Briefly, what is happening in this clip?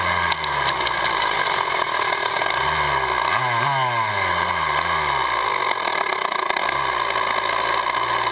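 Motocross bike's engine heard close up from the bike itself, revving up and dropping back again and again as the throttle opens and closes through the turns of a dirt track.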